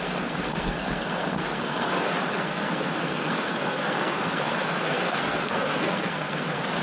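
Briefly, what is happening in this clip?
Small waves washing and lapping at the lake shore, a steady quiet wash of water, with a few faint clicks mixed in.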